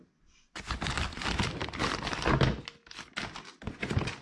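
Packing material rustling and crinkling as items are lifted out of the compressor's startup-kit box, with a thunk at the start.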